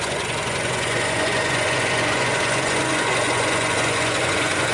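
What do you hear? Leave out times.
JDM Honda R18A 1.8-litre inline-four idling steadily, warmed up to operating temperature and running smoothly.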